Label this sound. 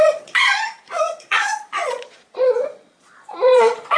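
puppy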